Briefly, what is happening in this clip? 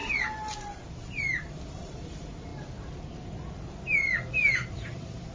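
Small bird chirping: about ten short, quick chirps, each falling in pitch.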